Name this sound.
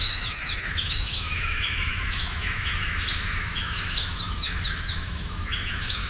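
birds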